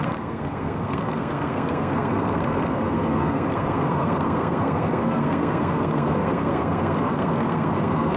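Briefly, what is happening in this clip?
Road noise heard inside a moving car's cabin.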